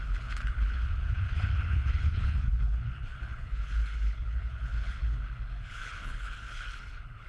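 Outboard motor running steadily as an inflatable boat speeds over choppy water, with water splashing against the hull and heavy wind buffeting on the microphone.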